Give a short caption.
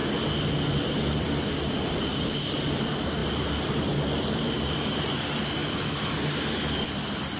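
F-15C Eagle's twin turbofan jet engines running steadily, with a high-pitched whine over a dense engine noise.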